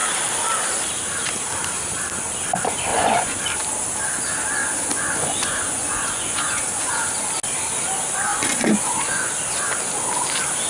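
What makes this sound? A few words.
mortar and pestle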